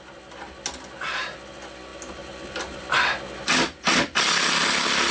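Cordless drill driving a screw into wood. There are a few short bursts, then one long run of about a second and a half near the end.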